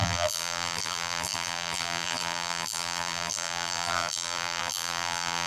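Sharp, irregularly spaced mouth clicks and smacks from chewing a sour lemon wedge, over a faint steady low hum.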